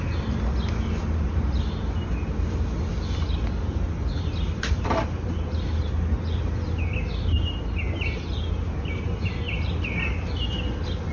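A small bird chirping: a quick run of short, down-slurred high notes, mostly in the second half, over a steady low outdoor rumble, with a couple of sharp knocks, the louder one about two-thirds of the way through.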